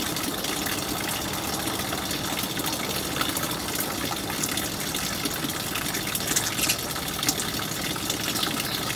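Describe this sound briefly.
A steady rushing background noise, with a few brief, high chirps from house sparrows scattered through it.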